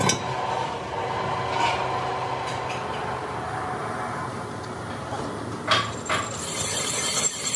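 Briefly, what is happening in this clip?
Machine-shop noise.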